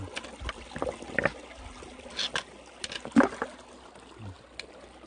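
Mountain stream trickling over rocks, with a few scattered sharp clicks and knocks; the loudest knock comes a little past halfway.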